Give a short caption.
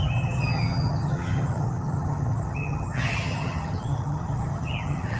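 Outdoor ambience.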